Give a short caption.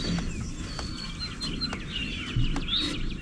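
Small birds chirping throughout.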